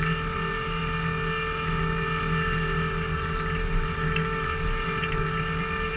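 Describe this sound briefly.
Skid steer engine running steadily under load, with a steady whine over the engine note, as the machine swings its hydraulic log splitter attachment round.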